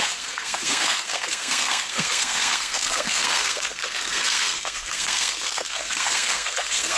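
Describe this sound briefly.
Water sloshing and splashing continuously, with many small irregular splashes.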